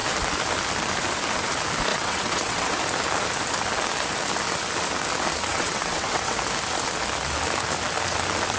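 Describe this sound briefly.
Steady rain falling on the leaves of an apple tree.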